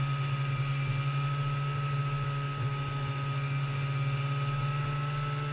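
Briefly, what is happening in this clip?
Snowmobile engine running under way, heard from the rider's seat.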